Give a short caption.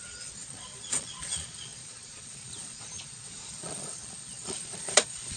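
Wind buffeting the microphone with an uneven low rumble, with scattered small knocks and clicks from gear being handled on a bamboo raft.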